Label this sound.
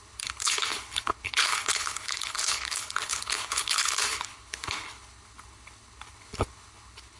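slime handling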